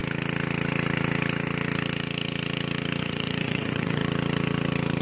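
Small engine running steadily at a constant speed, a continuous even drone.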